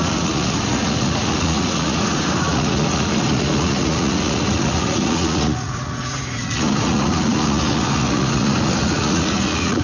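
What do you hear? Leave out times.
Water running and splashing in a kitchen sink while fish are washed and cleaned by hand.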